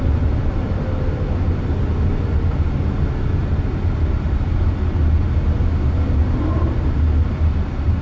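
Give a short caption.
Road and tyre noise inside the cabin of a Jaguar I-Pace electric robotaxi on the move, a steady rumble with no engine note.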